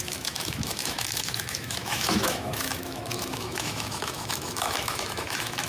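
Clear plastic wrapping crinkling and crackling in irregular bursts as a sealed Vietnam-era ration packet is handled and slit open with a folding knife.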